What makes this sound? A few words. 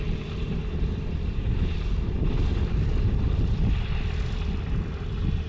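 light aircraft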